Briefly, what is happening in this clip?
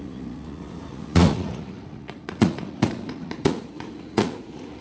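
Fireworks display: a rapid, irregular run of sharp bangs and crackles as shells are launched and burst, coming in dense clusters with a few louder single booms.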